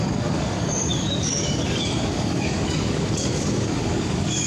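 A few short, high bird chirps over a steady outdoor background hiss: a scattered group about a second in and another near the end.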